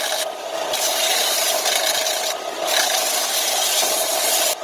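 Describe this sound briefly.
Bench belt sander running, with a round pallet-wood wheel pressed flat against the belt: a loud abrasive grinding over a steady motor hum.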